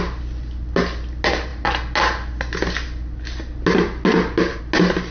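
Metal spoon scraping and knocking against a mixing bowl and a ceramic casserole dish while squash casserole mixture is scooped out, with wet plops of the mixture landing. About ten sharp clinks come at irregular intervals.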